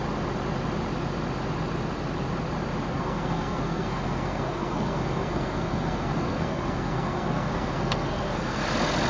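Ford F-350 Super Duty's 6.7 L Power Stroke diesel V8 idling steadily and very quietly. A single click comes about seven and a half seconds in, and the engine sounds louder and brighter near the end.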